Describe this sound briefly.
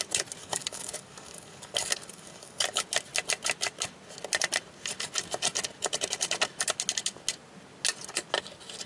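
Chef's knife chopping white cabbage on a wooden cutting board: quick runs of sharp knocks of the blade on the board, with short pauses between the runs.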